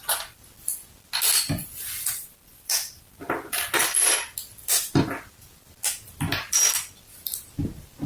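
Small plastic Lego pieces being handled: a string of sharp clicks and short rattling clatters as pieces are picked through and pressed together, with a few soft low knocks near the end.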